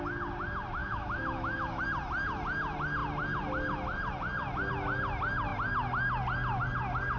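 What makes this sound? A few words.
siren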